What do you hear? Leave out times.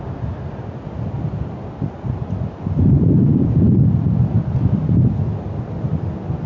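Wind outdoors: a steady low hiss.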